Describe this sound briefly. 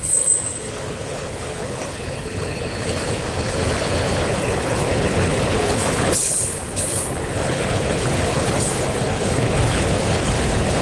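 Autorack freight cars rolling past at close range: a steady rumble and clatter of steel wheels on the rails, with high-pitched wheel squeal that comes and goes.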